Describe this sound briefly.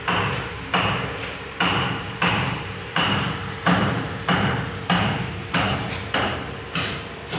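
Steady hammering.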